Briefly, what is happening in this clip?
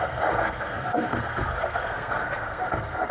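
Water rushing and splashing along a sailing dinghy's hull as it sails, with frequent short slaps and knocks.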